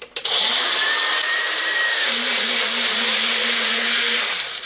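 Magic Bullet blender grinding blanched spinach to a purée. A couple of clicks as the cup is pressed into the base, then the motor spins up and runs steadily for about four seconds before winding down near the end.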